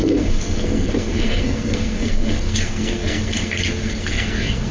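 A lemon half twisted and pressed by hand on a citrus reamer, the pulp and juice squelching and crackling faintly and irregularly.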